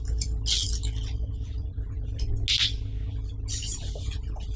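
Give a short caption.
Plastic packaging crinkling and rustling in short crackles as it is handled.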